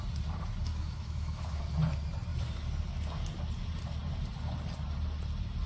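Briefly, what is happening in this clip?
A steady low rumble, with faint scattered crackles from a small wood fire burning under a hanging watermelon.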